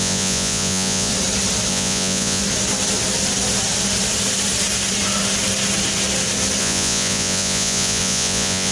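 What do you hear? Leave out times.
Stir-fry sizzling on a Mongolian barbecue flat-top griddle, a steady hiss.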